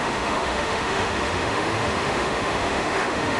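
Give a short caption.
Freight train wagons rolling steadily past on the rails.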